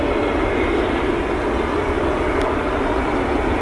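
Jet engines of a Qantas Boeing 787-9 running as the airliner rolls along the runway: a loud, steady rumble with no breaks.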